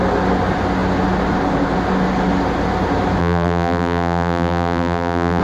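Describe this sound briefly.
Light-rail train running along the track, heard from inside the driver's cab: a steady rumble of the running train with a constant hum and a few held tones.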